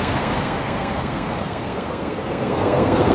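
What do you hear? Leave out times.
Ocean surf: waves breaking and washing up the beach one after another.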